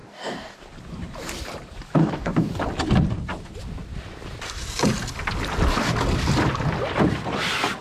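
A canoe being boarded and pushed off a rocky shore: irregular knocks and scrapes of the hull against rock, with wind on the microphone.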